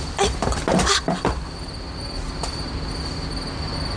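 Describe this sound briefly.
Crickets chirping steadily, a faint thin high tone.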